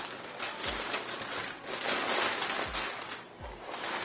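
Brown packing paper and a paper bag crinkling and rustling as hands dig through them in a cardboard shipping box, with a few low thumps against the box.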